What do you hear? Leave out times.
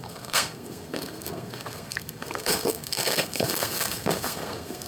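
Clear plastic shrink wrap being picked at, torn and peeled off a cardboard product box, with intermittent crinkling and small taps on the cardboard.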